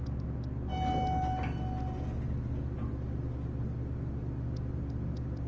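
Otis hydraulic elevator's arrival chime sounding about half a second in: a bright bell-like ding followed by a fainter second tone, over a steady low hum in the car. Light clicks follow near the end as the car doors slide open.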